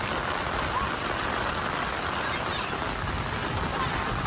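Heavy rain pouring steadily onto a flat concrete rooftop, an even hiss.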